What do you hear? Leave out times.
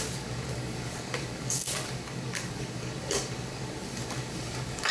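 Jars and kitchenware being handled and set down on a counter: scattered clinks and knocks.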